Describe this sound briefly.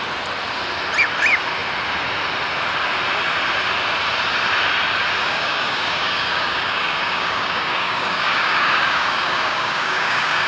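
Jet engines of an Airbus A320-family airliner running at taxi power, a steady rushing whine with the level swelling and easing as it moves.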